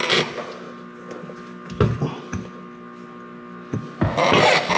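Grease gun and hands working at the tractor's brake pedal pivot: a short scrape just after the start, a sharp knock about two seconds in, and rustling handling noise near the end, over a steady electrical hum.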